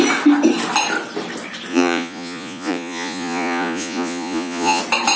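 Steel ladle stirring kadhi in a metal kadai, scraping and clinking against the pan in irregular knocks, with a louder clink about one and a half seconds in and a quick run of clinks near the end.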